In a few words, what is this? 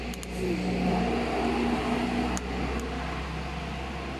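engine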